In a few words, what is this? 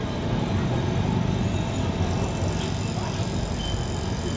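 traffic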